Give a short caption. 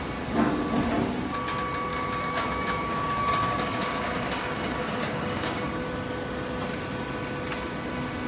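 Fully automatic horizontal baler running, its hydraulic power unit giving a steady hum with a held whine.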